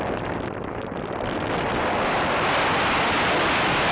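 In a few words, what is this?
aircraft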